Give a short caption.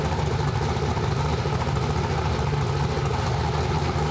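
Twin-turbocharged Buick Grand National engine running at low revs, a steady idle and slow running.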